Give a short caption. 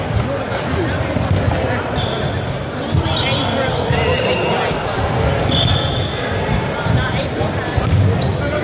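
Indoor volleyball being played: the ball is struck again and again by players' forearms and hands, with brief squeaks of sneakers on the hardwood court. Players' voices carry and echo in the large hall throughout.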